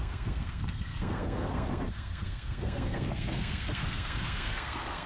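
Wind buffeting the microphone over the steady hiss of skis sliding on snow during a downhill ski run.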